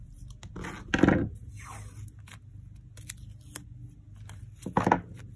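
Washi tape being peeled off its roll and torn by hand: two short ripping sounds, one about half a second in and one about four and a half seconds in, with light taps and clicks of fingers on the roll between.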